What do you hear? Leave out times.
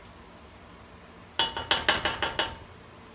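Wire whisk stirring melting butter in a saucepan, scraping and clinking against the pan: a brief scraping stir.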